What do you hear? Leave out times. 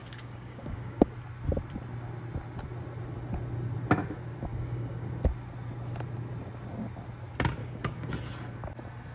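Kitchen handling sounds: scattered knocks, clicks and scrapes of cookware and utensils over a steady low hum.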